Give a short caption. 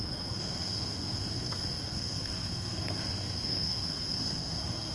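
Crickets chirping in a continuous, steady high-pitched trill over a low, steady background rumble.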